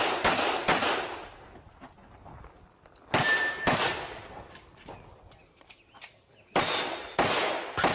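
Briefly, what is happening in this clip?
Semi-automatic pistol fired in fast strings of shots during a practical-shooting stage.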